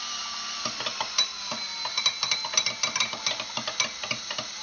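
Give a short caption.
DeWalt cordless drill spinning a spoon chucked in its bit holder to whisk eggs in a glass bowl: a motor whine that wavers in pitch over a rapid rattle.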